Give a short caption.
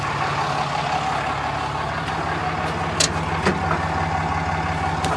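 Pickup truck engine idling steadily.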